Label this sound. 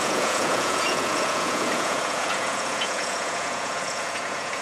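tractor engine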